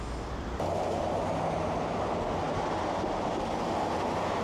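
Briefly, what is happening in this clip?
Street traffic.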